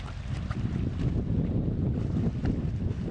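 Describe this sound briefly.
Wind buffeting the microphone in gusts, with the splashing of horses wading through shallow lake water.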